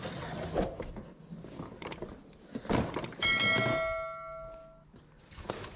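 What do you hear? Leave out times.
Boxes and household items being lifted and set down, with scattered knocks and cardboard rustling.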